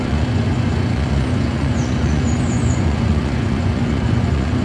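Steady low mechanical hum over a noisy background, with a few faint, short high chirps about two to three seconds in.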